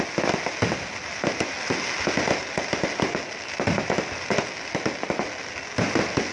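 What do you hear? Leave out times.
Fireworks display.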